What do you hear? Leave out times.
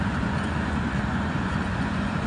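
Vossloh G1206 diesel locomotive engine running with a steady low drone.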